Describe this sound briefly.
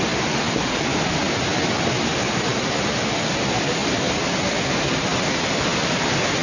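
Shallow rocky mountain stream rushing over stones, a steady, even rush of water.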